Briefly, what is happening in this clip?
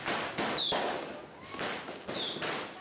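Fireworks and firecrackers going off close by.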